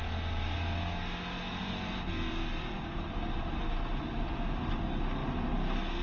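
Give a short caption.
Hobby stock race car's engine at race pace, heard from inside the cabin.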